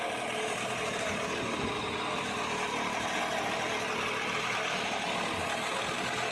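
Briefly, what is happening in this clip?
An engine aboard a wooden fishing boat running steadily at idle, an even drone with no change in speed.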